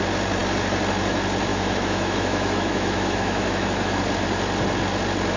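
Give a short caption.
Large band sawmill running steadily while its blade saws through a cypress log: a constant machine drone with no pauses or changes in pitch.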